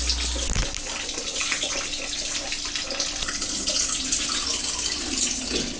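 Cloudy, starchy rinse water being poured off washed rice from a stainless-steel bowl into a stainless-steel sink: a faint, steady splashing trickle. A sharp knock about half a second in.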